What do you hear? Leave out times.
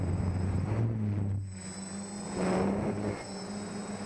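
The brushless motors (SunnySky 980KV) and 10x4.5-inch propellers of an F450 quadcopter in flight, heard from its onboard camera: a steady buzzing hum whose pitch wavers as the motor speeds shift.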